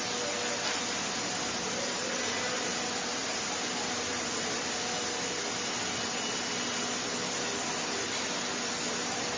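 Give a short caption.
Steady industrial din of a meat-plant boning room: a constant loud hiss of running machinery with a steady hum underneath.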